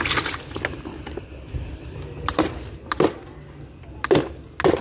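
Four sharp knocks of a hard object, in two pairs: the first pair a little after one and a half seconds in, the second about a second later.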